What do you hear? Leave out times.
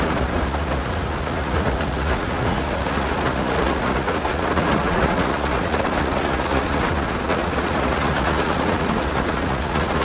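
Heavy rain hitting a car's roof and windshield, heard from inside the cabin as a dense, steady hiss.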